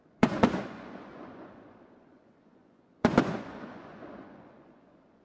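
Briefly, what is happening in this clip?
Aerial fireworks shells bursting.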